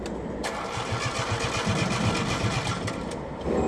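Isuzu 3AD1 three-cylinder diesel being cranked by its electric starter on a start attempt for a hard-starting engine. A sharp click comes just before the cranking, which begins about half a second in, runs with a fast uneven pulsing for about three seconds and stops shortly before the end.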